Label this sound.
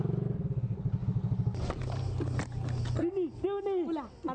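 motorcycle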